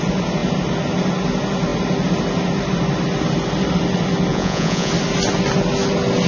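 A steady mechanical hum: a low drone with a fainter higher tone above it. Light rustling comes in about four seconds in.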